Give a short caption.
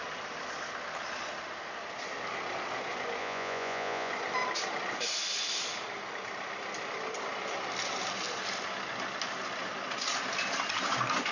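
A John Deere utility tractor's diesel engine running as its front loader carries a load.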